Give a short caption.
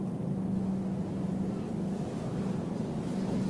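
Shopping cart rolling along a store floor: a steady rumble with a low, constant hum underneath.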